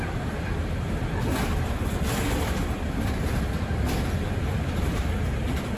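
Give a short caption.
Mercedes-Benz Citaro city bus driving: a steady low engine and road noise.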